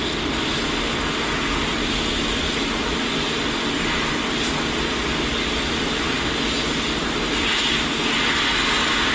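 Hot-air rework gun blowing steadily, a constant rushing hiss with a faint hum, as hot air is swept over a circuit board's solder joints to desolder a USB port. The hiss grows louder about seven and a half seconds in.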